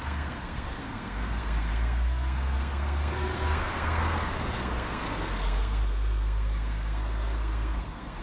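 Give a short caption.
Road traffic: cars passing along a town street.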